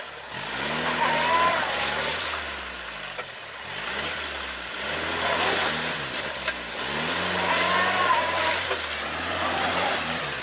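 Old Willys-style jeep's engine revved up and dropping back again and again, every second or two, as the jeep struggles to drive through a deep river ford.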